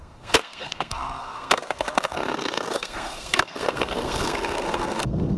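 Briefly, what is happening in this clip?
Skateboard tricks.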